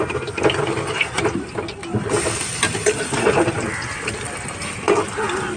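Cauliflower fritters sizzling in hot oil in a metal kadhai, with a metal spatula scraping and clinking against the pan as they are turned. The sizzle grows louder about two seconds in, and there is one sharp clink near the end.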